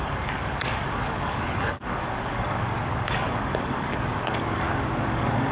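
Several short sharp cracks or impacts a second or more apart, the loudest about half a second in, over a steady low background rumble.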